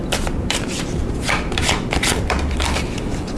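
Tarot cards being shuffled and handled by hand: a run of irregular soft clicks and snaps of card against card.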